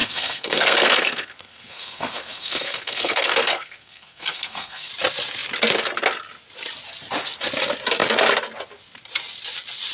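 Steel shovel scraping into gravelly sand and gravel rattling across a hand-held wire sieve, in repeated bursts about a second apart.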